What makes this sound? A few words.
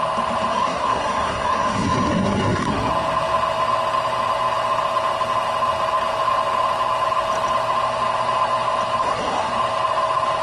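milling machine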